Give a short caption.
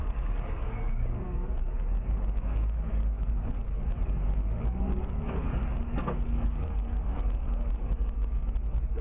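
Cabin noise of a car driving in city traffic, recorded by a dashcam: a loud, steady low rumble of engine and road.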